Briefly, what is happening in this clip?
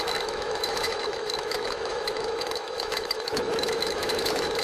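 Heavy rain falling on the nest camera and its microphone: a dense, steady crackle of drops, with a steady hum underneath.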